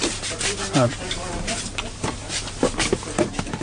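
Windowed cardboard toy boxes being handled and shifted: scattered light knocks and rubbing, with a sharp click just before the end, and a short bit of voice about a second in.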